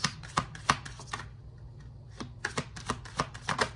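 A deck of tarot cards being shuffled by hand: quick runs of card flicks and snaps in two spells, with a short pause a little before halfway.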